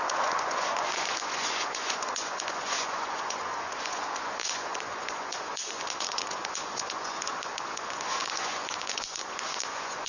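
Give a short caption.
Small kindling fire of split sticks and dry grass crackling as it catches, with frequent irregular sharp snaps and pops over a faint steady rush.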